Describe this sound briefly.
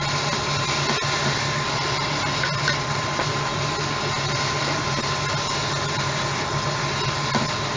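Kimchi and ground chicken sizzling in a frying pan while a wooden spatula stirs and scrapes it, with small clicks, over a steady hum.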